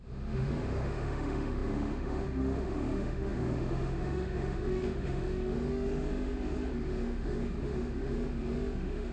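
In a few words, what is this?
car engine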